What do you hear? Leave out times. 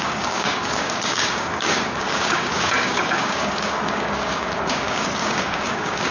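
Plastic courier bag crinkling and crackling as it is cut open with scissors and pulled apart by hand, with irregular sharp clicks and rustles.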